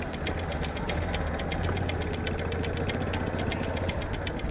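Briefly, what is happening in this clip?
LML Vespa scooter engine running steadily under way, a constant low hum with a fast, even ticking over it.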